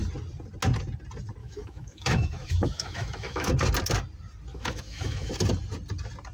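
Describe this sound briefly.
Plastic dashboard trim of a 1997 Chevrolet Lumina being worked loose and handled: scattered sharp clicks and knocks.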